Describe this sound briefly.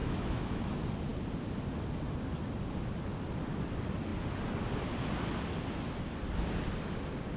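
Ocean surf washing against the shore, with wind buffeting the microphone as a steady, loud noise.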